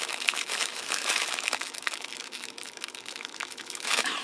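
Small clear plastic bags crinkling and rustling as they are handled, a dense run of quick crackles.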